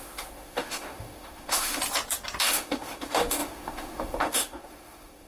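A run of sharp clicks and knocks as the telescopic trolley handle of an Inmotion V8 electric unicycle is pushed down into its shell and the shell is handled. The clicks are loudest and most frequent between about two and three and a half seconds in, with a last pair near four and a half seconds.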